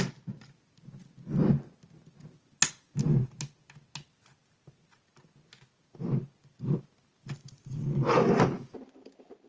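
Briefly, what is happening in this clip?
Plastic bottom cover of a Lenovo Ideapad 1i laptop being pried off with a plastic pry tool: scattered sharp clicks and snaps as the cover's clips let go along the seam, mixed with duller scraping and knocks from handling the case.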